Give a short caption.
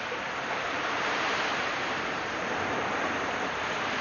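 Sea waves washing onto the shore.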